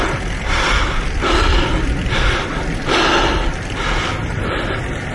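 Road cyclist breathing hard while climbing, a puff of breath roughly every second, over a low wind rumble on the microphone. The breaths fade near the end.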